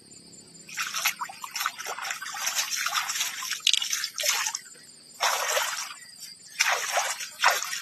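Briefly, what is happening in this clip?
Water splashing, trickling and pouring in irregular bursts as a person bathes in shallow water, scooping with a bucket and dipping a cloth.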